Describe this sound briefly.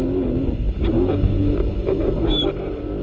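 Jet ski engine running at speed, its pitch repeatedly rising and falling.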